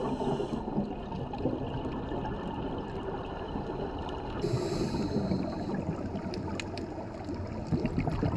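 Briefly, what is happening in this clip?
Scuba diver breathing through a regulator underwater.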